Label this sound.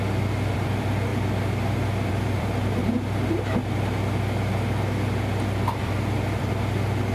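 hum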